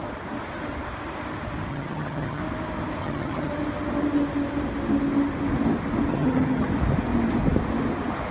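Detroit People Mover train (UTDC ICTS Mark I, driven by a linear induction motor on steel rails) approaching on the elevated track and slowing into the station. Its rolling noise and a low hum grow louder about halfway through, and the hum slips lower in pitch near the end as it slows.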